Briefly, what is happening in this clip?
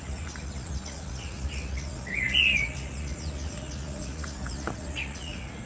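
Outdoor ambience of scattered short bird chirps and calls.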